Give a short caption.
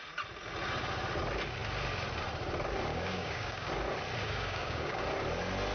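Clicks and knocks of parts being handled.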